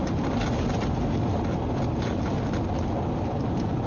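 Steady rumble of road and engine noise inside a moving vehicle's cabin, heaviest in the low end.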